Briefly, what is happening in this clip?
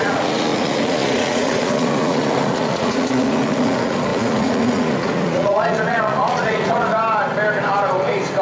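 Race car engines running on an oval track, a steady multi-tone drone whose pitch rises and falls as the cars circle.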